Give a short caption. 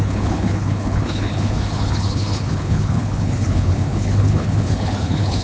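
A bird chirping.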